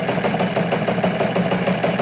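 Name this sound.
engine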